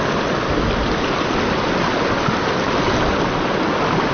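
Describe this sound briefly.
Shallow mountain stream rushing steadily over rocks in a riffle, with a few faint ticks.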